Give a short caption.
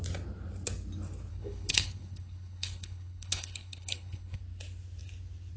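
Transfer paper being slowly peeled off a glass bottle to leave a vinyl decal, giving scattered small crackles and ticks.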